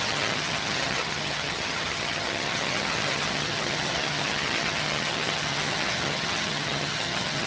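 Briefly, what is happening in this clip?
Heavy rain pouring steadily onto a wet road and roofs, a dense, even hiss.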